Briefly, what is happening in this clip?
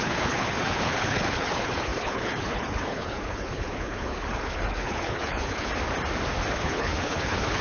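Steady loud rush of floodwater churned aside by a vehicle driving through a flooded street.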